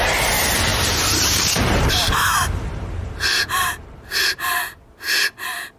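A loud rushing wind, the sound of a fall through the air, cuts off abruptly about one and a half seconds in. Then a girl's voice pants in short, sharp gasps, about six of them in pairs, out of breath and shaken.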